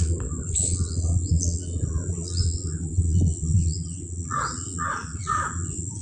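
A crow cawing three times in quick succession late on, over repeated short falling chirps of small birds and a steady high tone.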